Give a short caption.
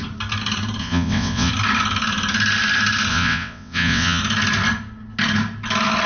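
Acoustic guitar lying flat, mechanically agitated.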